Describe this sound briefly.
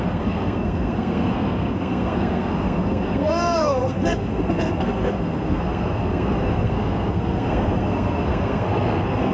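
Steady loud cabin noise inside a KC-135 jet in flight, engine and airflow noise with a thin steady high whine.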